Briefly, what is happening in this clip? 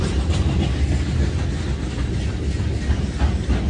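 Freight train of covered hopper cars rolling past: a steady low rumble with the wheels clicking over the rail joints.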